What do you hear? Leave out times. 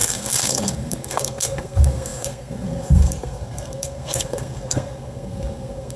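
Redbone Coonhound puppies mouthing and tugging at plush toys.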